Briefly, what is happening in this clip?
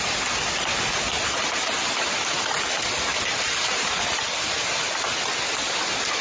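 Heavy hail and rain pelting down: a dense, steady hiss studded with many sharp ticks of hailstones striking.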